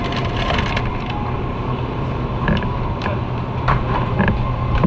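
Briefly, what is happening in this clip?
Motorcycle engine running at a steady low hum, with scattered short clicks and ticks over it.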